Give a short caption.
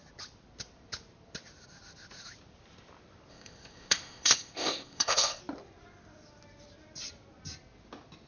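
Scattered clicks, taps and rubbing as tools and objects are handled on a wooden workbench.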